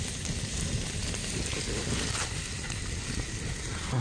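Open wood fire burning, with a few faint crackles over a low steady rumble.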